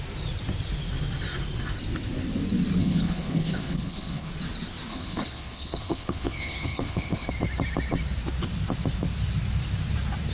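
Birds chirping throughout, then, about halfway through, a quick run of about a dozen sharp knocks, roughly four a second, that stops short and resumes briefly.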